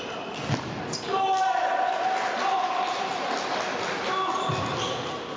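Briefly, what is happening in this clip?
Table tennis ball clicking off the paddles and bouncing on the table in a large, echoing hall, over a steady run of people's voices.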